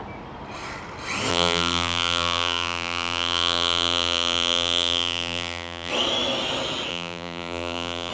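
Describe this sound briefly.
K70C Sky Warrior quadcopter's motors and propellers whining in flight, the pitch wavering with the throttle.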